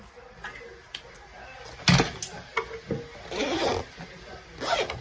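Handling noises: a thump about two seconds in, followed by rustling and a few light clicks.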